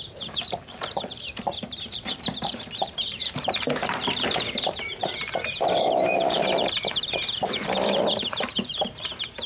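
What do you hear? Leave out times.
A brood of newly hatched chicks peeping shrilly and without pause.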